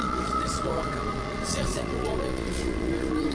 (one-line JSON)
{"title": "Lille-Centre, Lille, Frankrijk - Metro trip Lille", "date": "2016-08-21 16:30:00", "description": "I chose Gare Lille Flandres as the location of this recording because the biggest opart was recorded there. But to be precise, it a trip from (Metro 1) Rihour to Gare Lille Flandres and (Metro 2) from Gare Lille Flandres to Gare Lille Europe.", "latitude": "50.64", "longitude": "3.07", "altitude": "28", "timezone": "Europe/Paris"}